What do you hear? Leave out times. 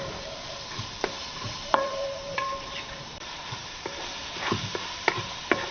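Sliced onions with green chillies and ginger-garlic paste sizzling in oil in a large steel pan over a wood fire, being sautéed until brown for a curry masala. A spatula stirs and scrapes the pan, knocking it at irregular intervals so that the metal rings briefly after many of the knocks.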